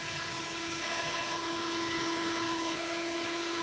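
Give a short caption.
Handheld trim router running at steady speed while cutting a groove into a white panel.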